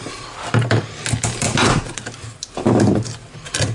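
Clicks and scrapes of fingers prying a surface-mount IC chip off a circuit board, its pins already cut through with a chisel. The sharp clicks bunch up near the middle and again about three seconds in.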